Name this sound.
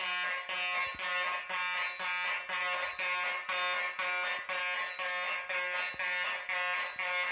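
fire alarm horn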